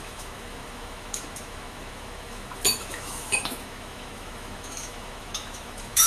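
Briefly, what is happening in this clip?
Metal spoon clinking against a ceramic mug of tea: several separate clinks.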